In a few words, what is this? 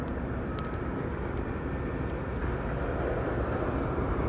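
outdoor ambience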